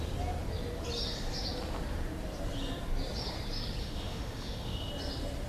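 Birds chirping in short, repeated calls over a steady low rumble of street noise, with a small click about three seconds in.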